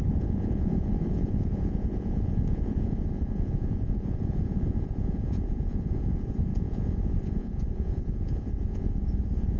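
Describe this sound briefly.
Airliner cabin noise during landing.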